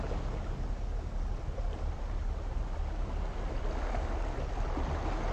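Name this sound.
sea waves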